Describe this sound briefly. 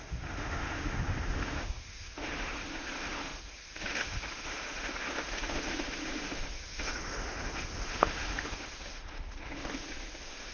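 Haro hardtail mountain bike rolling fast down a loose dirt-and-gravel trail: tyres crunching over rock and the bike rattling, with wind buffeting the microphone. The noise dips briefly several times.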